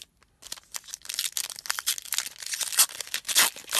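Foil wrapper of a Panini Prizm baseball card pack crinkling and tearing as it is ripped open by hand. The crackling starts under a second in and gets louder toward the end.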